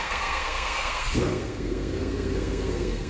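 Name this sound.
truck engine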